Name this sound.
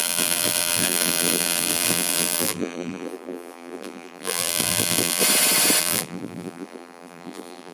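drill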